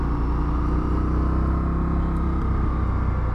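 Indian FTR 1200 S's V-twin engine running steadily as the motorcycle cruises, mixed with wind and road noise. A short hiss comes just before the end.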